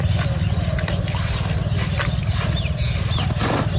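A steady low rumble with faint, scattered bird chirps and a few soft clicks.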